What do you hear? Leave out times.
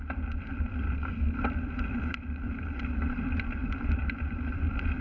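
Wind buffeting and rumble from riding, picked up by a camera mounted on a cyclocross bike moving across grass in a pack, with frequent clicks and knocks from the bike over the bumpy ground.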